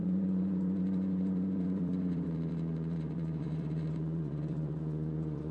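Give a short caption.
Volvo S60R's turbocharged inline five heard from inside the cabin through a custom exhaust with a Dynomax Bullet resonator and no muffler.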